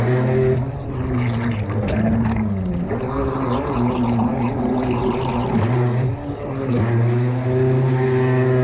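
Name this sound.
RC boat motor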